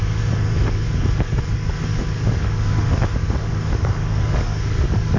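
Inflatable boat running at speed over choppy water: a loud, steady low motor drone with wind buffeting the microphone and frequent short slaps of water against the hull.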